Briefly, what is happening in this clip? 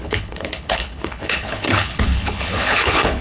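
Stiff clear plastic packaging around a rolled canvas being handled and cut open.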